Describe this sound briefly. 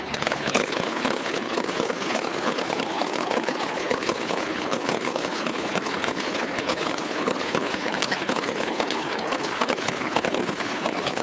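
Aerial fireworks going off in a dense, continuous barrage of crackling and popping bursts.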